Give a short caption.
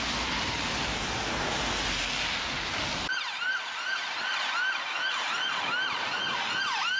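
Emergency vehicle sirens.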